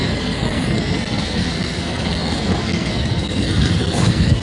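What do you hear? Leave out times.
Aircraft flying overhead: a steady rumble with a hiss that sweeps up and down in pitch.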